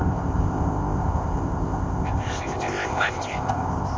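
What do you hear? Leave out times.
Steady low rumble of wind on the microphone over an open field.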